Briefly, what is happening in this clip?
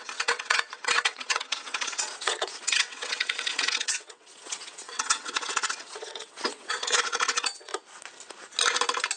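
Screws being driven by hand with a screwdriver into the sheet-metal combustion fan cover of a Suburban RV furnace. Rapid small metallic clicking and scraping comes in bursts, with brief pauses between screws.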